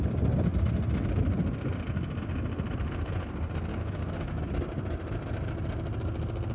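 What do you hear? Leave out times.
A 1986 Chevrolet C60 medium-duty truck engine idling steadily.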